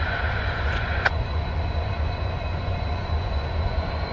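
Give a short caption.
Norfolk Southern diesel locomotive running with a low, steady engine rumble.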